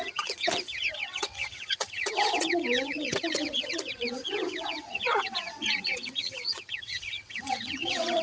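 Francolin (teetar) chicks peeping: many rapid, high-pitched cheeps that slide downward. Lower clucking calls and a few sharp clicks are mixed in.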